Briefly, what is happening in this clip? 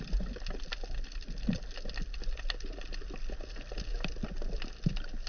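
Underwater sound of the sea picked up by a snorkeller's camera: a steady muffled rush of water with a low rumble and many scattered small clicks and crackles.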